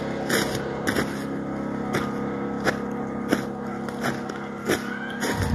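Footsteps crunching on packed snow, about one step every two-thirds of a second, over a steady low mechanical hum.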